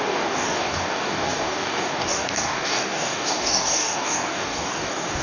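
Outdoor ambience of a tropical garden: a steady background hiss with short, high-pitched chirping calls scattered throughout and a quick run of them from about three to five seconds in. A single sharp click about two seconds in is the loudest sound.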